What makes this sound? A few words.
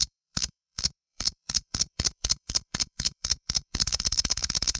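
clicking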